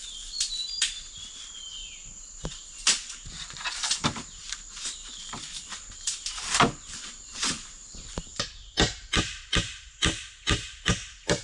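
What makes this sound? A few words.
hammer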